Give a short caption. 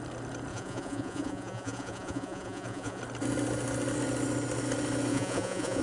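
Small shop machines running steadily after a quiet start with a click.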